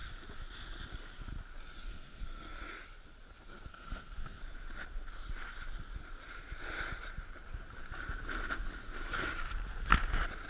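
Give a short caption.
Snowboard sliding and carving over packed snow, a steady scraping rush that swells and fades, with wind buffeting the microphone.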